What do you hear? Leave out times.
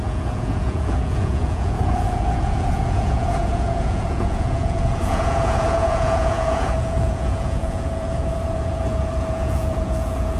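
ÖBB class 4020 electric multiple unit under way, heard from inside the passenger car: a steady rumble of the running gear on the track.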